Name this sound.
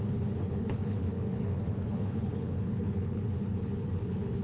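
CNC machine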